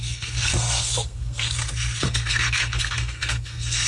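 Sheets of printed paper rustling and sliding against one another as they are leafed through by hand, faint, with a few soft ticks. A low steady hum runs underneath.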